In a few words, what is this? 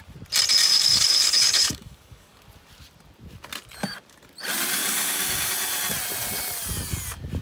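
cordless drill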